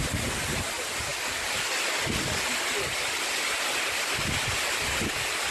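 Steady rush of the upper Butakovsky mountain waterfall, with irregular low gusts of wind on the microphone.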